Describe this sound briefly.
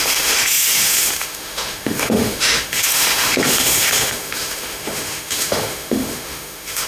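A paper sugar bag rustling and crinkling while a teaspoon scoops granulated sugar into a glass beaker, with a few sharp knocks and clinks of glass on the tabletop.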